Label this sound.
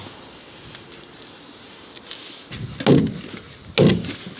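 axe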